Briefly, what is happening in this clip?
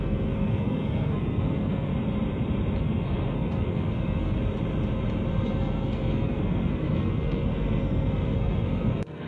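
Jet airliner cabin noise in flight: a steady, loud rumble of engines and rushing air with faint steady hums on top.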